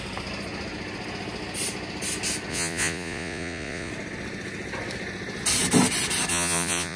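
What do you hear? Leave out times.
Compressed-air blow gun blasting dust out of a Deutz-Fahr 5125 tractor's engine bay.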